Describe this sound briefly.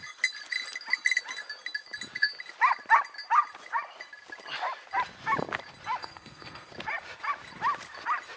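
Hunting hounds yelping and baying in quick repeated cries, typical of a pack giving tongue on a hare's trail, with faint bells ringing.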